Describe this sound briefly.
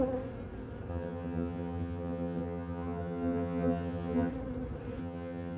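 Honey bees buzzing around a swarm that is entering a hive: a steady hum.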